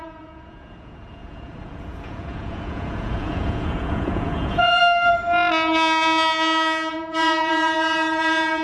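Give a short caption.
WAP-7 electric locomotive's air horn sounding over the rumble of the approaching train.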